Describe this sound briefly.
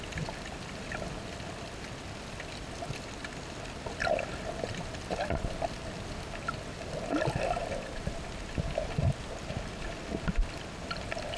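Muffled underwater water noise heard through a GoPro's waterproof housing.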